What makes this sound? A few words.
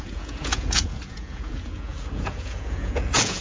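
gunshots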